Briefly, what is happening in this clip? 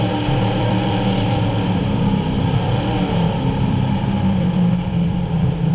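Skater 368 Supercat offshore racing catamaran's engines running hard at racing speed, heard from inside the enclosed cockpit, with a constant rush of wind and water over the hull.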